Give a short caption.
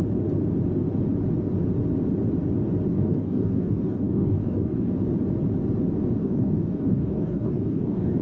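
Cabin noise inside a Sukhoi Superjet 100 climbing after takeoff: its SaM146 turbofan engines and the airflow make a constant low rumble, with a faint steady tone running through it.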